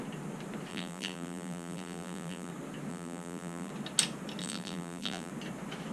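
Scattered small metallic clicks and rattles as the folding hinge latch of an Argento Piuma folding e-bike's frame is worked by hand, with one sharp click about four seconds in.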